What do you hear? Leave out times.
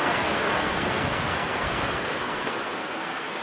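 Sea surf washing onto a beach.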